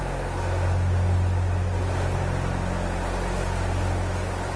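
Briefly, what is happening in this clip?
Narrowboat's inboard engine running steadily, a low hum with a constant rhythmic drone, heard from on board inside a narrow rock-hewn canal tunnel.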